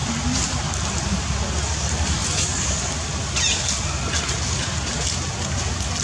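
Macaques giving short, high-pitched squeals that fall in pitch, three times (at the start, about three and a half seconds in, and near the end), over a steady low rumble.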